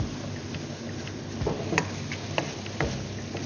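Diced chicken and onion sizzling in a frying pan as they brown. A wooden spatula stirs them, clicking sharply against the pan now and then.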